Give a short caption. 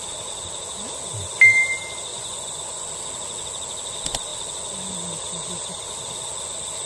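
Dusk lakeside ambience: a steady high insect drone over a low outdoor hiss, with a few short bird calls.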